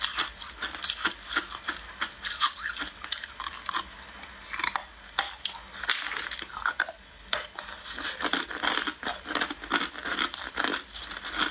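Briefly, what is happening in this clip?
Hard clear ice being bitten and chewed.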